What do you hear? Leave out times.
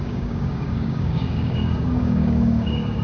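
Road traffic on a multi-lane city boulevard.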